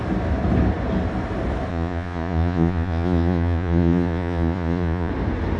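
Cabin noise of a Shonan Monorail suspended car running along its overhead beam: a steady low rumble, with a hum that comes and goes in the middle.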